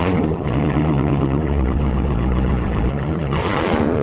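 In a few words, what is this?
car exhaust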